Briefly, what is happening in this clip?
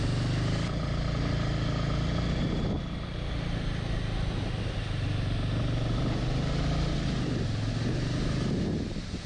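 Motorcycle engine running, its pitch rising and falling as the throttle changes, with a few abrupt jumps in the sound.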